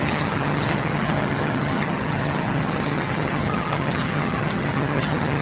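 Busy railway station ambience: a steady low rumble with a background murmur and a few faint short high beeps.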